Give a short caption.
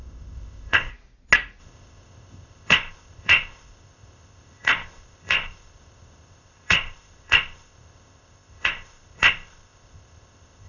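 Tok sen massage.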